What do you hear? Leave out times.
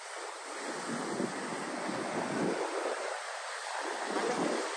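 Ocean surf breaking and foamy backwash washing up a sand beach, the noise swelling and easing as the waves come in.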